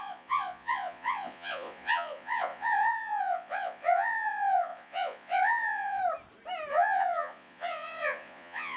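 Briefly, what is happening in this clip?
Eight-week-old basset hound puppy crying and howling at being shut in a crate for the first time.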